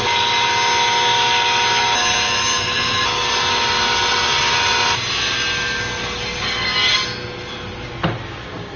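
Table saw ripping a wooden board: the saw's steady whine with the blade cutting through the wood. The cutting noise eases about five seconds in while the saw runs on, with a single knock near the end as the sound fades out.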